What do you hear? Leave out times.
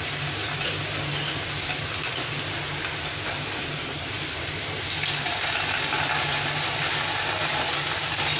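Oil frying in a nonstick pan.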